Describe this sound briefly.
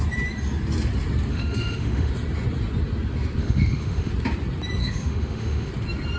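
Coal cars of a long Union Pacific coal train rolling past, their steel wheels on the rails making a steady low rumble.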